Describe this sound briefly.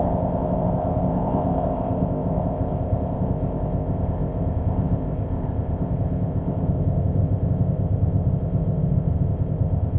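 CAF AS 2014 steel-wheeled metro train running at speed through a tunnel, heard from inside at the front of the train.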